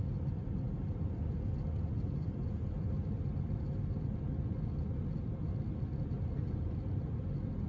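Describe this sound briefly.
Steady low rumble of an Airbus A321-200's cabin in flight, heard from a window seat over the wing: the noise of its IAE V2500 turbofan engines and of the airflow past the fuselage.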